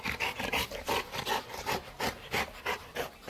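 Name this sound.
dog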